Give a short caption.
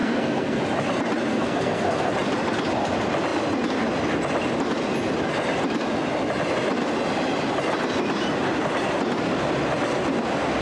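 BNSF intermodal freight train's double-stack container well cars and trailer flatcars rolling past at speed: loud, steady noise of steel wheels on rail, with no breaks.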